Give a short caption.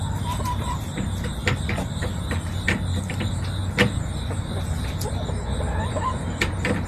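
Backyard hens moving about the coop: scattered sharp taps and clicks.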